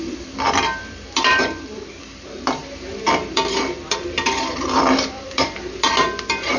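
A metal spatula scrapes and knocks irregularly against a metal kadhai while stirring chopped onions frying in oil. Some strokes leave a brief metallic ring, over a faint steady sizzle of the onions browning on a medium flame.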